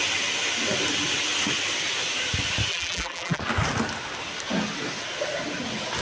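A steady hiss that cuts off about three seconds in, then crinkling and a few knocks from plastic grocery bags and a plastic-wrapped diaper pack being handled.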